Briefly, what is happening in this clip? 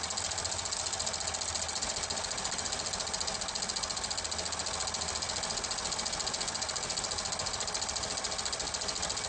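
Super 8 film projector running with a fast, even mechanical clatter.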